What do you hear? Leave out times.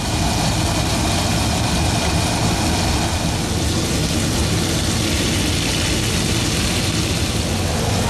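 Marinated chicken thighs sizzling on a hot ridged grill pan as pieces are laid down one after another. The hiss swells and dips several times.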